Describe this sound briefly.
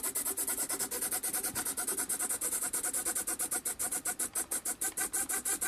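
Two micro servos (Bluearrow D0474HT-HV) driving ornithopter flap arms back and forth in a fast, even rhythm, each stroke a short buzz of the servo gear train.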